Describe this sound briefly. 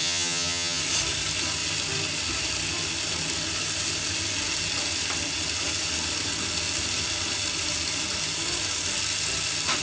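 Mizuna, carrot and onion sizzling in a nonstick frying pan as they are stir-fried and turned with chopsticks.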